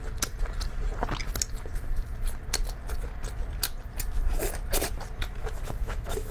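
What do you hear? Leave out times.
Close-miked eating: biting and chewing soft, saucy skewered food, with many short wet clicks and smacks throughout, over a steady low hum.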